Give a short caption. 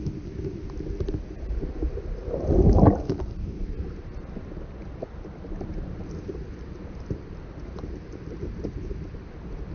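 Underwater ambience in shallow surf picked up by a submerged camera.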